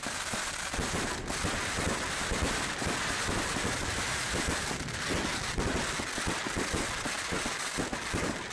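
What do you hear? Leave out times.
Triplex TXB883 'Fun box' 100-shot firework cake firing a rapid, continuous barrage of shots and aerial bursts, the reports packed so closely they run together.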